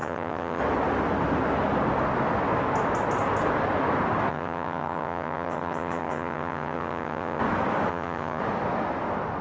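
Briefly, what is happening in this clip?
Town street ambience: a steady rush of traffic.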